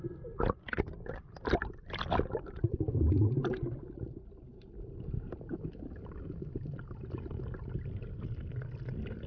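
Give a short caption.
Water gurgling and sloshing around a spearfisher's camera as he swims.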